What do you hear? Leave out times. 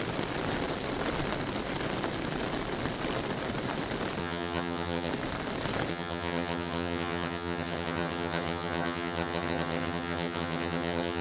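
Steady rain falling on a fabric umbrella held just overhead, heard from underneath it.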